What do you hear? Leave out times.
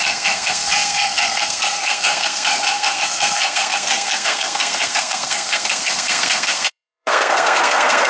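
Miniature live-steam locomotive running, its exhaust beating in a rapid, even rhythm.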